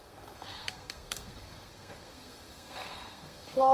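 A few light, sharp clicks and taps from a screwdriver and hand tools being handled on a concrete driveway, spread over the first second and a half.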